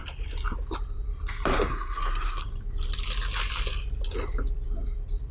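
Clear plastic packaging bag crinkling and rustling as a keypad is handled and pulled out of it, with a few light knocks of the cardboard box. A sharp rustle comes a little under one and a half seconds in and a longer crinkle around two and a half to three and a half seconds in.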